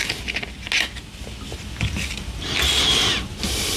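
Rustling and crinkling of a small plastic parts bag being handled as the steel Belleville washers inside are tipped out into a palm, with a sharp click about a second in.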